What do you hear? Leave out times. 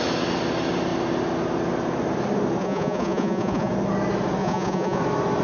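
Chichibu Railway 7000 series electric train (ex-Tokyu 8500 series) pulling out of a station.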